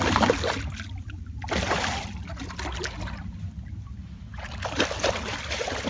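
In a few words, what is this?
fish splashing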